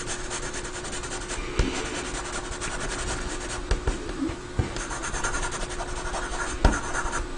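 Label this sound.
coloured pencil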